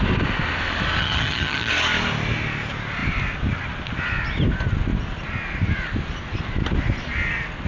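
Wind buffeting the microphone of a moving bicycle, with a brief rush of noise about two seconds in. From about three seconds on, birds give short calls every second or so.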